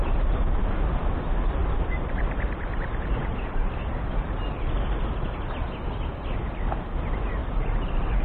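Wind buffeting the microphone: a steady low rumble, with a faint run of short ticks about two seconds in.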